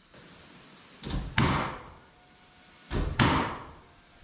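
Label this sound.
knocking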